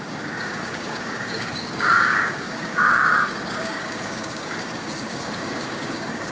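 A crow cawing twice, two harsh calls about a second apart, over a faint steady hiss.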